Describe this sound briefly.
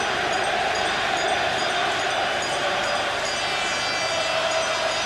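Football stadium crowd heard through a TV match broadcast.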